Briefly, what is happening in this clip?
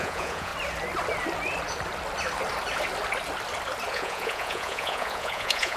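Steady, faint rushing ambient noise, with a few short faint chirps scattered through it and a couple of brief swells.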